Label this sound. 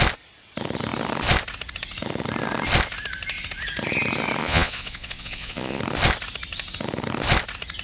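knocks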